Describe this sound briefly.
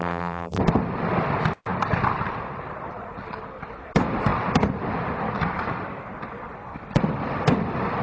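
Aerial fireworks display.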